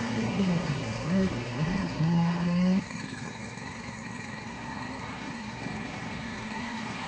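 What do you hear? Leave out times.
Rally cars at racing speed on a tarmac stage, their engines revving hard, the pitch stepping up through the gears and falling away with braking and downshifts.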